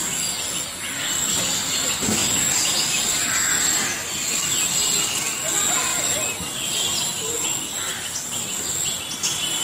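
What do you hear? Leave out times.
Outdoor rural ambience: birds chirping now and then over a steady, high insect drone.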